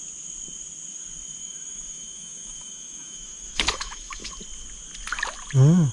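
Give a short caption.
Steady high-pitched shrilling of insects, crickets, with scattered knocks and some sloshing of water.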